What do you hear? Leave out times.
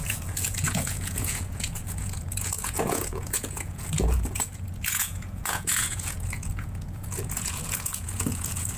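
Plastic courier mailer crinkling and crackling as gloved hands tear and pull it open, in irregular bursts of rustling with sharper crackles here and there.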